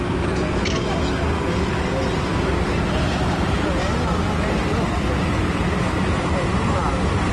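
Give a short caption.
Church bell tolling slowly.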